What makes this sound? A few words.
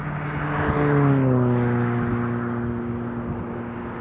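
road traffic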